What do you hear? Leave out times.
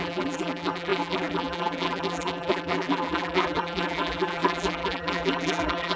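Narrow-gauge steam locomotive working a train, its exhaust chuffing in a steady, even rhythm over a hiss of steam.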